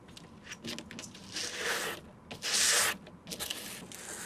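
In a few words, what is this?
rubbing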